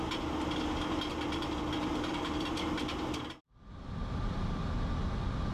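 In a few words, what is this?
aircraft cockpit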